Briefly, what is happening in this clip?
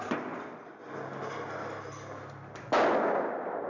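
An airsoft grenade going off.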